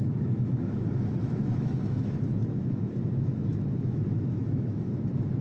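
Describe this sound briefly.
Cabin noise inside a Boeing 737-800 rolling down the runway for takeoff: a loud, steady low roar from its CFM56-7B engines at takeoff power, with a few faint steady whining tones on top.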